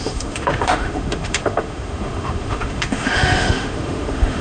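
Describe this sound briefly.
Scattered clicks and knocks of handling, with light metallic clinks and two short spells of rustling.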